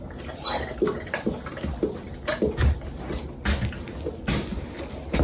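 A dog chewing and smacking a small wet treat, making soft clicks and smacks, then footsteps of rubber boots on the floor mat, about one step a second.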